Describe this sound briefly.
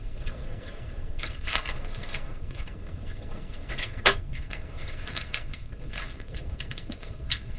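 Close-up crinkling and tearing of jewellery packaging as a necklace is unwrapped and taken out, in many short, irregular rustles.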